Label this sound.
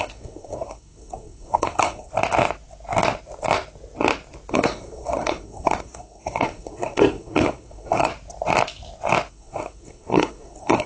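chewing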